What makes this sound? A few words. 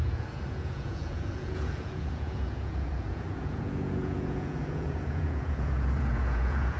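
vehicle engine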